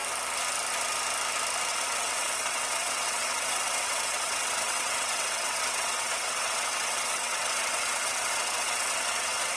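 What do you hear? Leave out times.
16mm film projector running with a steady mechanical whirr and rattle, with a constant hum and hiss, unchanged throughout.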